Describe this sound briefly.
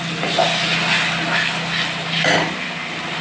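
Metal spatula stirring tomato purée into frying masala in an iron kadhai, scraping the pan with a few sharp clinks.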